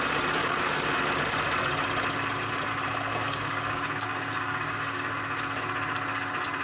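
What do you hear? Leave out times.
Milling machine end mill cutting into a round metal handwheel, a steady mechanical running sound of the spindle and the cut.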